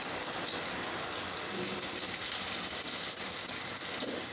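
Besan pakoras deep-frying in hot oil: a steady sizzling hiss with fine crackling, as more batter is dropped in by hand.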